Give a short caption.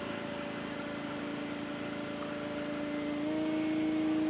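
The E-flite Carbon-Z Cessna 150T RC plane's electric motor and propeller in flight: a steady faint hum.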